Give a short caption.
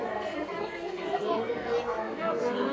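Many voices chatting at once in a large, echoing hall: a gathering of people in overlapping conversation, with no single voice standing out.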